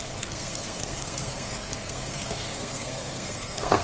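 Chopped green beans, carrot, garlic and ginger sizzling in hot oil in a non-stick frying pan: a steady, light crackling hiss.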